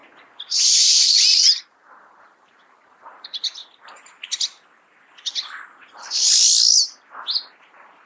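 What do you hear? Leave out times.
Pine siskin calling.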